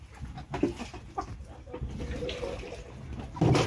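Chickens clucking intermittently, with a brief loud noisy burst near the end.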